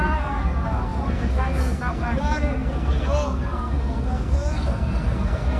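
People talking over a steady low rumble, the chatter of a crowded concert venue.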